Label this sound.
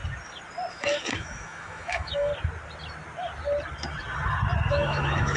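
bird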